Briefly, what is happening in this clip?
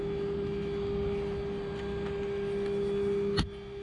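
Cesspool pumping truck's engine idling with a steady hum.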